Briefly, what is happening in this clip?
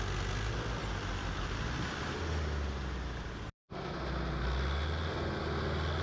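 Diesel tractor engines running hard under heavy load, pulling a stuck, loaded trolley.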